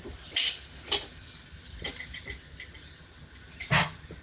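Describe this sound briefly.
Kitchen cookware clatter.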